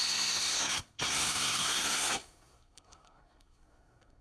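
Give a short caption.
Cordless power driver driving two screws through the joint of a metal greenhouse bow tube.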